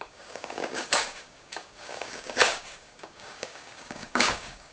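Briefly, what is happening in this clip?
Straight carving knife slicing shavings from a green maple spoon, a series of short crisp cuts.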